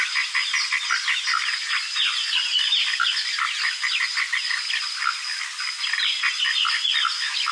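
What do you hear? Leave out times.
Chorus of frogs croaking, many rapid calls overlapping, with a thin steady high tone above them.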